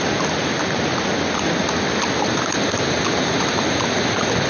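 Steady rushing noise of a fast mountain river, with a few scattered light clicks, the sharpest a little after halfway.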